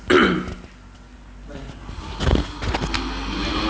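A man's loud guttural grunts, two short ones right at the start falling in pitch, like a cough or belch. Then rustling and a couple of dull thumps as bodies shift on a floor mat.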